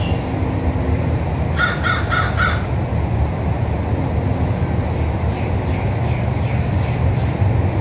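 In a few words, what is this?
bird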